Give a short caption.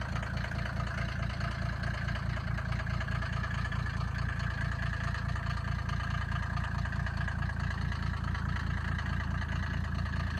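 Mercedes G W460 300 TD turbodiesel engine idling with a steady, even pulse.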